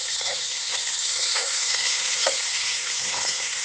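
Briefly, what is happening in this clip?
Diced onions sizzling in meat drippings in a cast-iron skillet, with a steady hiss.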